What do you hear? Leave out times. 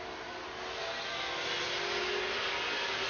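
Several late model stock car engines running at race speed around an asphalt oval, their wavering engine notes swelling and fading as the cars pass and move away.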